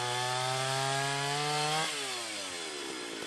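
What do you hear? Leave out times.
Old Stihl 031 AV two-stroke chainsaw cutting through seasoned oak in three long cuts, its engine held at a steady pitch under load in the wood.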